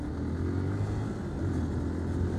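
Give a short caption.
Yamaha R15's single-cylinder engine idling quietly at a standstill.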